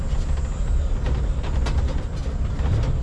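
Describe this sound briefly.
Pickup truck with passengers in its covered back, driving down a steep, rough dirt road: a steady low rumble with scattered knocks and rattles as it jolts over the bumps.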